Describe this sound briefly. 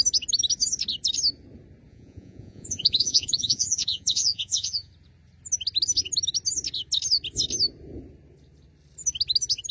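European goldfinch (black-headed form) singing.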